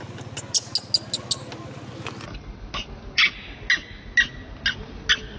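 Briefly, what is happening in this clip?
Baby macaque squeaking.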